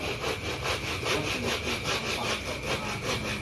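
Hand saw cutting through a wooden strip with quick, even back-and-forth strokes.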